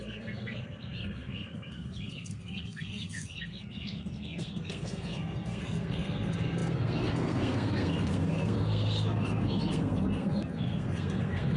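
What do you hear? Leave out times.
A flock of goslings and ducklings peeping.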